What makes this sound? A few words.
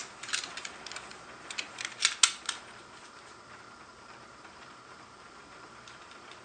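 shrink wrap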